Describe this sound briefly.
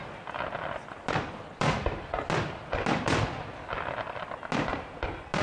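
Professional fireworks display.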